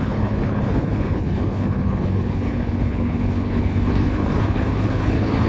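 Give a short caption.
KTM 1290 Super Duke R's V-twin engine at full track speed over a rush of wind.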